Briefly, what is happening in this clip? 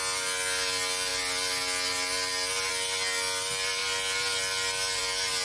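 Braun 6-in-1 electric shaver running continuously with a steady buzzing hum. Its pitch sags and recovers a few times.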